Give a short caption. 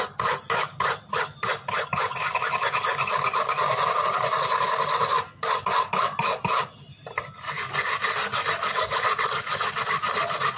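Hand-held wire cup brush scrubbing rust off a small old steel knife blade in quick, rhythmic rasping strokes.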